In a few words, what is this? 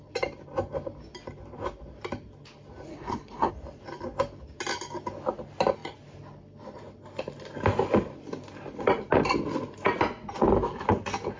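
knife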